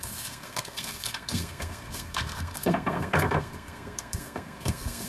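Tarot cards being swept together and slid across a wooden tabletop by hand: papery rustling and sliding, with scattered light taps and clicks, loudest about two and a half seconds in.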